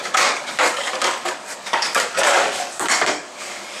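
Small plastic toy figures being handled close to the microphone: a series of irregular clicks and taps, with a short rustle about two and a half seconds in.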